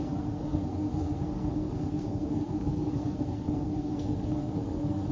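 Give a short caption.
Steady low background hum with one constant droning tone, and a few faint light ticks.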